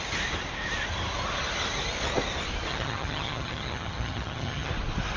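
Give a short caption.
Electric 1/8-scale off-road RC buggies racing on a dirt track, a steady noise under wind on the microphone.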